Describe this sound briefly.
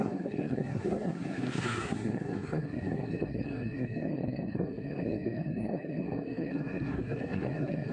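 Steady road and engine rumble heard from inside a moving car's cabin.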